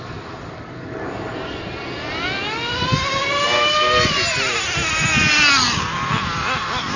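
Small nitro RC car engine running hard, a high whine that climbs in pitch for a couple of seconds as the car speeds up, then drops away.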